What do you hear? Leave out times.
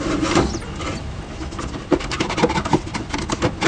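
Hand-work noises in a car's spare-wheel well: irregular sharp clicks, knocks and rustling as the spare wheel, plastic parts and the wiring connector of the AWD control unit are handled.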